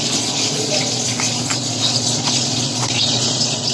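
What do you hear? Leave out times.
Onions and whole spices frying in oil in an aluminium pressure cooker, a steady sizzle with scattered crackles. A few sharper clicks come from the spoon stirring and scraping the pot, over a low steady hum.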